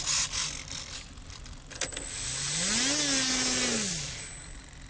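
Electric inrunner motor of an RC model Cessna 177, turning a folding propeller, spins up about halfway in, holds for about a second, then winds back down, with a thin high whine from the speed controller over it. A click comes just before the motor starts.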